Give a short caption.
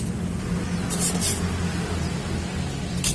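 Spring-loaded desoldering pump snapping as it sucks solder off electrolytic capacitor joints on a CRT TV circuit board.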